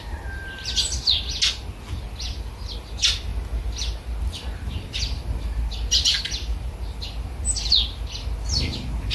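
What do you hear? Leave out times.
Eurasian tree sparrows chirping: many short, sharp chirps at irregular intervals, some overlapping, over a faint low background rumble.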